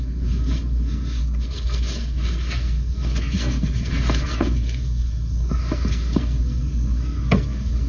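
Hand working the plastic electrical connector off a windshield washer pump on the reservoir: scattered small plastic clicks and knocks, a couple of them sharper, over a steady low hum.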